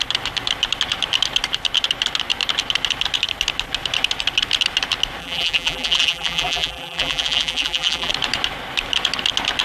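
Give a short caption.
Fast touch-typing on a 1978 video display terminal keyboard used for computerized typesetting.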